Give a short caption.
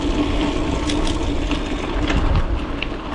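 Bicycle rolling along a bumpy forest trail.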